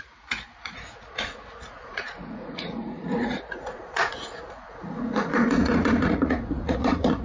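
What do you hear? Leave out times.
Two metal spatulas chopping and scraping on a stainless-steel rolled-ice-cream pan, working crumbled wafer cookies into the frozen base: quick, irregular metallic taps and clicks.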